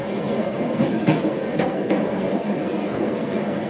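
Soviet suburban electric train (elektrichka) running, heard from inside the carriage: a steady rumble of the moving train with sharp clacks of the wheels over rail joints, a few of them between about one and two seconds in.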